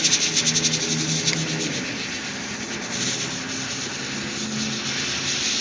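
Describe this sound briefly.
Iwata HP-CS gravity-feed airbrush hissing as it sprays black acrylic paint thinned with 20% thinner at about 22 psi.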